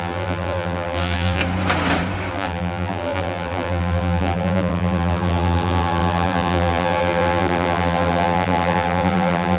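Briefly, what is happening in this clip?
Tigercat H822C tracked harvester's diesel engine running steadily under hydraulic load while its Log Max 7000XT head handles a pine log, with several short, sharp bursts of wood crackling and splintering.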